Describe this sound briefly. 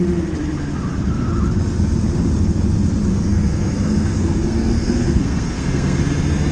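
Racing kart engine heard close from onboard, held at high revs.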